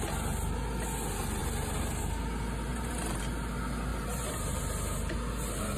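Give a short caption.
Spedo Fruipick tractor-mounted tree shaker running with a heavy, steady low rumble as it shakes a walnut tree.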